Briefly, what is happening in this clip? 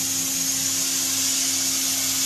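Roku-Roku Sanyo HC-658 vertical machining center running under power.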